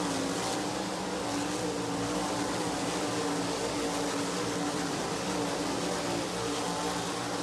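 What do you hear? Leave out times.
A field of 410 sprint cars racing on a dirt oval, their 410-cubic-inch methanol V8 engines rising and falling in pitch as the cars come round and pass.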